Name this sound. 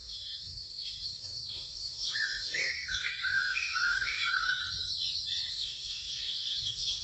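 bird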